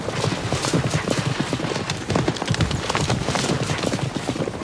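Horses galloping, a fast, dense clatter of hoofbeats.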